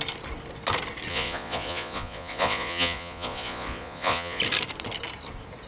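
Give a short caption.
Simple Pump deep well hand pump being worked by its lever handle.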